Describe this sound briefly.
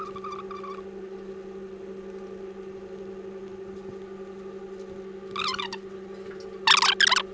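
A steady low hum.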